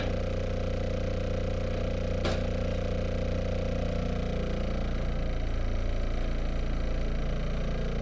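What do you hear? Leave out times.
Car engine idling steadily after a cold start, left running to warm the engine oil.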